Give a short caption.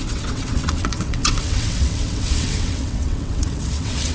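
Scattered sharp plastic clicks and ticks from a Razer Orochi V2 mouse being reassembled by hand: shell parts handled and fitted and screws driven in with a small screwdriver. A steady low hum runs underneath.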